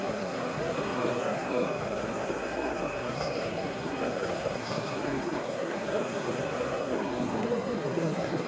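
Steady, dense din of a busy exhibition hall, an even rumble with no pauses.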